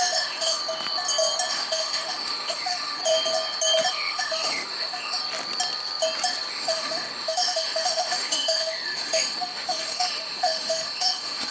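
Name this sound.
cowbell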